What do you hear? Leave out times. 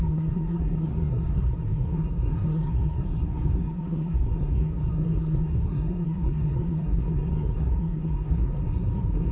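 Steady cabin noise inside an Airbus A319 on the ground after landing: a constant low rumble under an even hum of several fixed tones, with a few faint scattered clicks.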